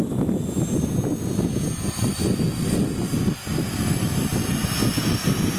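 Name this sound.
RC helicopter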